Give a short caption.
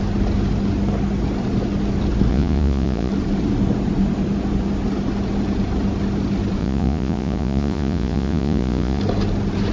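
A steady low hum throughout.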